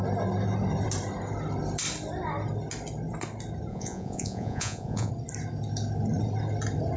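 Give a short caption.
Rapid plastic clicks and taps of AA batteries being handled and fitted into the battery compartment of an Ashley handheld wireless microphone, over a steady low hum.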